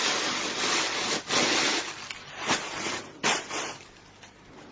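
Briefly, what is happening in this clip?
Plastic shopping bag and wrapping rustling and crinkling as items are pulled out.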